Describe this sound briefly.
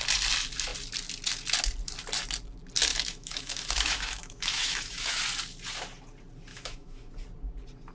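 Trading-card pack wrappers and plastic packaging being torn open and crumpled by hand: on-and-off crinkling and crackling with short tearing sounds and brief pauses.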